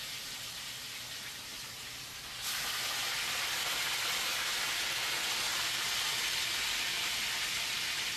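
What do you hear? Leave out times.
Tilapia frying in hot oil in a frying pan.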